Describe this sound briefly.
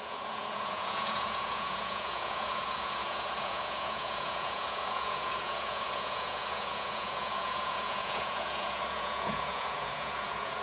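Clicks and knocks of metal angle being handled and lined up on the milling machine table.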